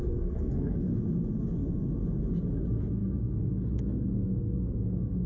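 Cruise ship lifeboat's inboard diesel engine idling with a steady low rumble, heard from inside the enclosed boat.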